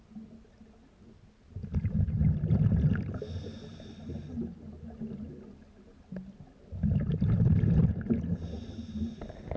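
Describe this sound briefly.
Scuba diver's breathing through a regulator, heard underwater.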